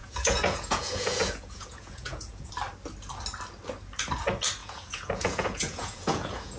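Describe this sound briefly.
Eating by hand: fingers mixing rice and curry on a plate and chewing, heard as scattered soft clicks and wet smacks of varying loudness.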